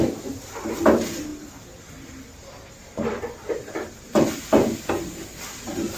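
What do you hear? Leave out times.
Wooden spoon stirring and scraping diced meat in a stainless-steel pan.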